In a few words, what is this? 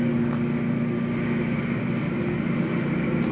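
diesel locomotive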